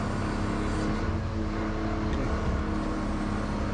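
Engine running steadily with a constant hum, on a test run of the freshly resealed hydraulic gillnet drum drive.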